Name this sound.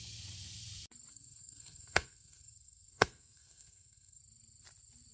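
rooster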